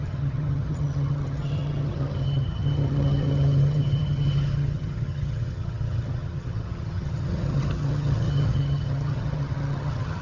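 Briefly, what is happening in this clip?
Road traffic on a city street.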